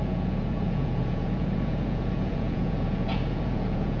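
Steady low rumble of a Ford F-250 Super Duty pickup heard from inside its cab while it drives: engine and road noise together.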